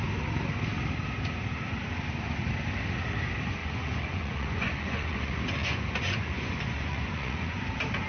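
Steady low rumble of passing street traffic and motorbikes, with a few light clicks of a metal spatula against the wok about five and a half and seven and a half seconds in.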